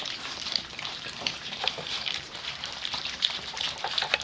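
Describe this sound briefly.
A litter of four-week-old Gordon Setter puppies eating soft mash from a plate: many small tongues lapping and mouths smacking, a steady wet clicking and slurping.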